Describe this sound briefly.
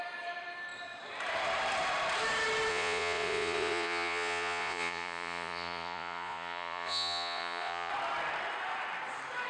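Basketball being dribbled on a gym's hardwood court, with players and spectators calling out, echoing in the large hall.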